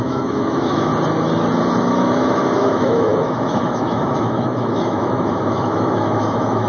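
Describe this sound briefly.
Car driving at steady speed, heard from inside the cabin: even engine hum with tyre and road noise.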